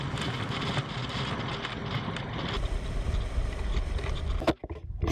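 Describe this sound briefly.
Wind buffeting a camera microphone held out of the window of a moving SUV.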